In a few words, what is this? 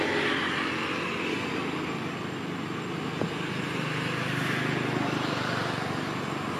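vehicle engine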